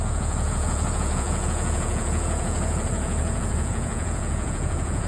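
International Blue Bird school bus engine idling steadily.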